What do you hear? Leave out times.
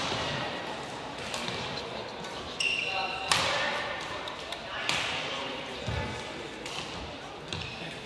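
Sports hall ambience between badminton rallies: voices chattering.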